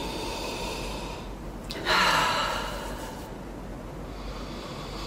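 A woman breathing slowly and deeply through cupped palms. About one and a half seconds in comes a louder sigh that fades over a second or so.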